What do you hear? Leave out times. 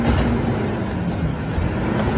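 Rear-loader garbage truck's engine running at a raised speed to drive its hydraulics.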